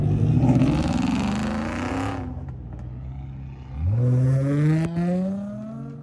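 A GMC Sierra pickup's engine revs up hard in rising pitch as it pulls away, cutting off abruptly about two and a half seconds in. About four seconds in, a second car's engine launches, sweeping sharply up in pitch as it accelerates away, then fades.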